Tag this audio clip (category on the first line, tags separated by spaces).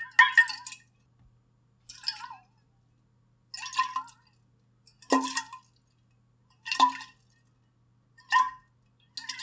Sound effects > Objects / House appliances
container steel liquid